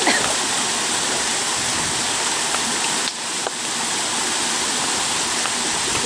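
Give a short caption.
Steady rushing water of a koi pond, with a few short sharp splashes from the surface where the fish crowd.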